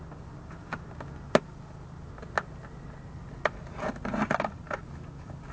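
Hands handling a white polystyrene foam shipping box and working its lid loose: a few scattered sharp clicks and scrapes, then a quick cluster of rubbing scrapes about three and a half seconds in.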